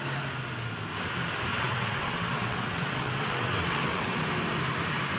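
A vehicle engine running at a steady idle under a loud, even hiss, with no separate clicks or knocks.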